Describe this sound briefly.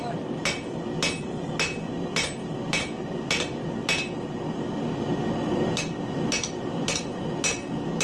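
Hand hammer striking red-hot medium-high carbon steel on an anvil, forging an ax eye drift blank.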